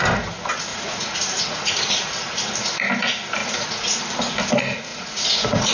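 Heavy welding ground cable rustling and scraping on the bench as its connector is pushed into the welder's positive output terminal. There is a loud scrape right at the start, then softer rustles and small clicks and knocks of the plug seating.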